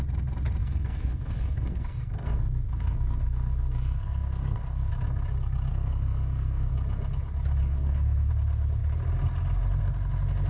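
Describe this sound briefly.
Austin FX3/FL1 London taxi's diesel engine running as the cab is driven, heard from inside the cab as a steady, heavy low note.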